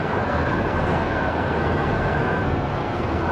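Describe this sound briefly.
Strong wind blowing hard against the microphone as a dense rushing noise, with a thin high whistle held throughout that wavers slightly in pitch.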